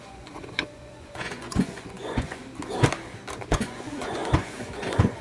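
Clothes iron pushed and lifted over cotton fabric during pressing: irregular rustling scrapes and light knocks, coming every half second or so from about a second in.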